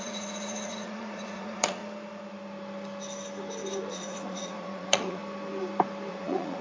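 Raw rice grains rattling and sliding in a nonstick frying pan as the pan is shaken and tilted, dry-toasting the rice until golden. Three sharp clicks of the pan come through over a steady electrical hum.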